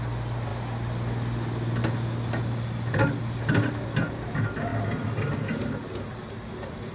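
Merkur metal-kit model cable car hauled up its rope: a steady low hum that weakens near the end, with a run of irregular sharp clicks and ticks from about two to four and a half seconds in.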